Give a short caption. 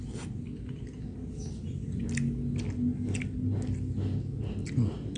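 A person chewing pempek, a Palembang fish cake, with a mouthful of soft food, giving many short wet smacking clicks.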